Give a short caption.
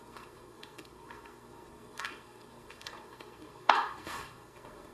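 A knife and pepper being handled at a kitchen counter: a few faint clicks.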